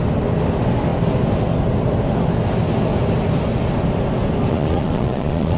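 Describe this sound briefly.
Taiwan Railways EMU500 electric commuter train running along the tracks away from the station, a steady, even wheel and running noise.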